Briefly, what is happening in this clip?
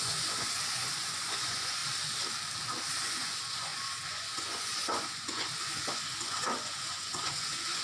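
Onions and chopped tomatoes sizzling in hot oil in a pan, being stirred and sautéed until the tomatoes soften, with frequent clicks and scrapes of the spoon against the pan.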